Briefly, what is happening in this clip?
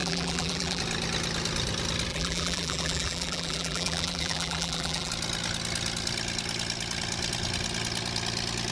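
Light aircraft piston engines and propellers running at low power as the planes taxi.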